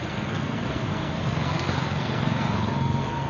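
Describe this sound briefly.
Roadside street noise: a steady rumble of motorcycle and car traffic.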